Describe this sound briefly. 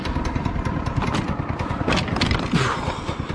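Yerf-Dog 3203 go-kart's small single-cylinder engine running steadily as the kart drives through snow.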